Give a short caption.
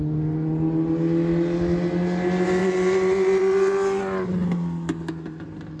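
Legends race car's Yamaha motorcycle engine.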